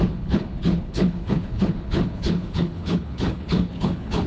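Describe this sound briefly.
Class 01 two-cylinder steam locomotive working in with a steady rhythmic exhaust beat and a hiss of steam.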